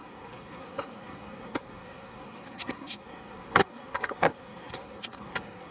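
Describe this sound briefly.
Bar clamps and tools clicking and knocking on a wooden workbench in short irregular bursts as a glued box is clamped.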